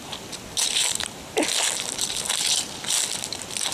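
Footsteps crunching on dry fallen leaves and gravel at a walking pace, about five steps.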